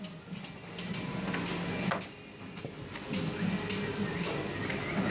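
A butcher's knife and gloved hands working lamb meat on a wooden cutting table: irregular sharp clicks and knocks of the blade and meat against the board, with one louder knock about two seconds in, over steady background noise.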